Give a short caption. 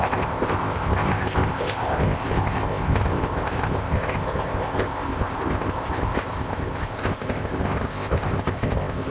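Wind buffeting a microphone held out of a moving passenger train's window, over the steady rumble and clatter of the coach's wheels on the rails.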